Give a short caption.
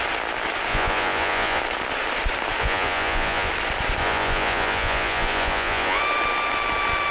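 Steady hiss of an aircraft radio and intercom audio feed.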